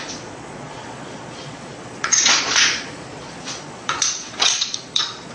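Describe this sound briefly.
Small metal engine parts clinking and clicking as they are handled, in a series of sharp clinks.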